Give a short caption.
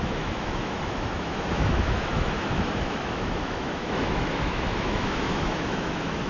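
Steady rushing of a glacial meltwater stream, with gusts of wind buffeting the microphone.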